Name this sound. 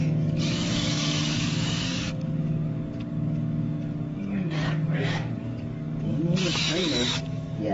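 robot motor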